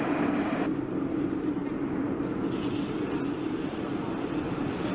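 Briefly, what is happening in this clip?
Modern electric trams running through an underground station: a steady rolling rumble of wheels on rail with a faint rising whine from the motors, heard in several short cuts.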